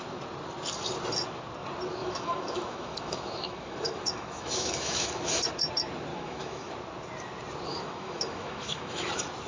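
Hands pinching back chrysanthemum shoot tips: faint leaf rustling and a few light clicks, with three sharper clicks in quick succession about halfway through.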